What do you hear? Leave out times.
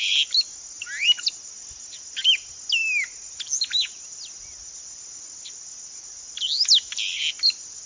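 Songbird calling: clusters of short, sharp whistled notes that sweep up and down, over a steady high insect hiss.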